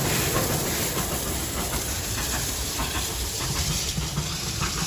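Victorian Railways R class 4-6-4 steam locomotive R761 and its train running past, with steam hissing and steady wheel-on-rail noise that slowly grows quieter as it draws away.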